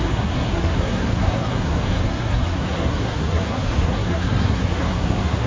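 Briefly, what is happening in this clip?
Wide waterfall rapids: white water rushing over and between rocks, a steady, deep rushing noise that does not let up.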